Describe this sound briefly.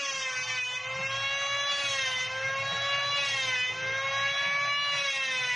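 Corded electric circular saw running as it cuts a wooden plank: a steady high motor whine that wavers slightly in pitch as the load on the blade changes.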